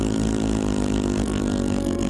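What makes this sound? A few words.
sound effect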